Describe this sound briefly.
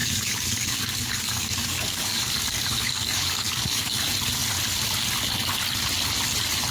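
Water running over and around a bathtub's chrome plughole strainer: a steady rush with bubbling.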